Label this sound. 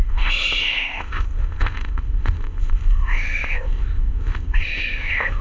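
cat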